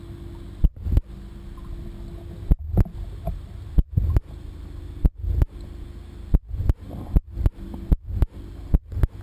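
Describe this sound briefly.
Underwater recording.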